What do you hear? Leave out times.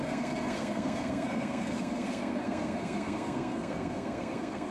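PZL Mi-2 helicopter flying overhead.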